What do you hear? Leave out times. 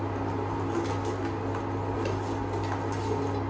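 Induction cooktop humming steadily, with light sloshing and ladle scrapes as curry paste and shrimp paste are stirred into hot water in a stainless steel pot.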